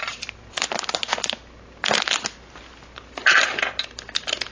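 Foil ration pouch crinkling and crackling in several short bursts with brief pauses, as a packet of dried cranberries is opened and emptied into a steel tray.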